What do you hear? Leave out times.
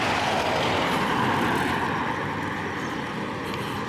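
Road traffic.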